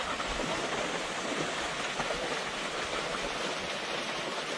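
Steady rushing of water from a small outflow pouring into the lake at the bank.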